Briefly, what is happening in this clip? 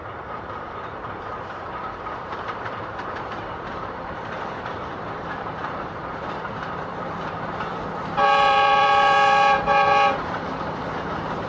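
Diesel locomotive hauling a freight train approaches, its engine and rolling noise growing steadily louder.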